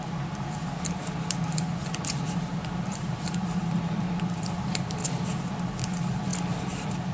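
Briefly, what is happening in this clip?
Metal knitting needles clicking and ticking irregularly as stitches are knitted, over a faint steady low hum.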